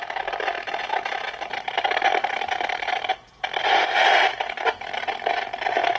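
PolterPod spirit box sweeping through radio frequencies: continuous static broken by short chopped fragments of broadcast sound. It drops out briefly about three seconds in.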